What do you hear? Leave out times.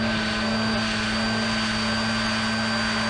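Electric-motor-driven propeller spinning inside a 3D-printed duct (a ducted rotor), a steady whine with several tones.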